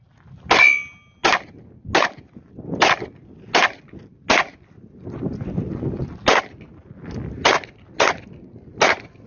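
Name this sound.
pistol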